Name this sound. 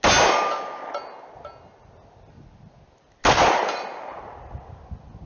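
revolver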